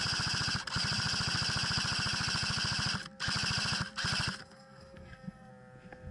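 Airsoft light machine gun firing rapid full-auto bursts of covering fire, several in quick succession with short pauses between them, stopping about four seconds in.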